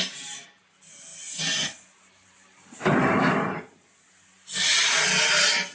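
Pneumatic spot welding machine cycling on a steel bracket: four loud, noisy bursts each lasting up to about a second, spaced roughly a second and a half apart, over a faint steady hum.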